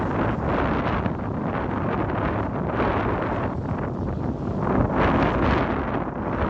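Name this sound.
wind and water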